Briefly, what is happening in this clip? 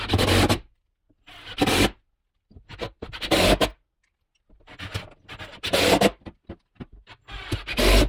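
Repeated rubbing and scraping strokes against the wooden window frame of an OSB box blind.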